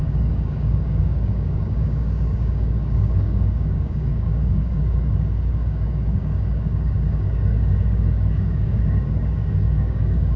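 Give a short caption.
Cabin running noise of a JR West 321 series electric train's trailer car, a car without traction motors: a steady low rumble of wheels on rail.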